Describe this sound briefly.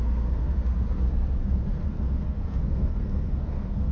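Scania R440 truck's inline-six diesel engine running under way with a deep, steady drone, mixed with tyre and road rumble on a snowy road.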